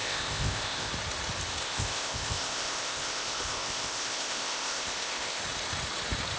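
Small waterfall: thin streams of water falling from a rock ledge and splashing onto boulders, a steady hiss, with uneven low rumbling underneath.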